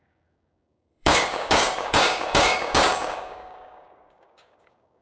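Five handgun shots fired in a steady, even cadence, about two a second, at a steel target, with a long echo trailing off after the last one. The rhythm is clean, with no stutter between shots: a smooth string free of trigger freeze.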